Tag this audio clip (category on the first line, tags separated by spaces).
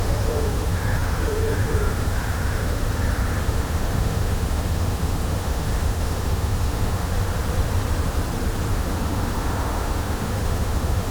Soundscapes > Nature
alice-holt-forest artistic-intervention